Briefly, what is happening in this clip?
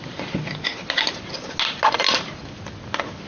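Hard plastic Playmobil dress halves clicking and rubbing as they are handled and fitted around a figure.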